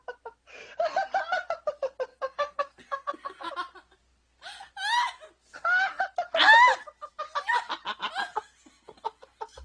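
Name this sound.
laughter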